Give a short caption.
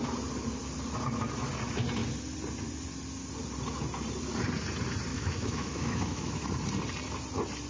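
Diesel engine of a Komatsu PC130 hydraulic excavator running steadily as the machine works its boom and bucket.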